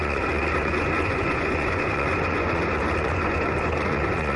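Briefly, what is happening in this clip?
Steady wind rush over an action camera's microphone with tyre and road noise from a road bike riding at about 40–50 km/h, an even, unbroken rumble with a faint steady whine above it.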